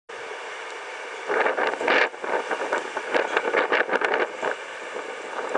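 Blizzard wind blowing in gusts and buffeting the camera microphone, an even rushing noise that swells twice, after a brief dropout at the very start.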